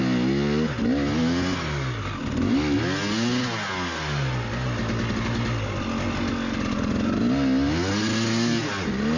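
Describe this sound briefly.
KTM 300XC-W 300 cc two-stroke dirt bike engine under hard enduro riding, the revs rising and falling over and over as the throttle is worked.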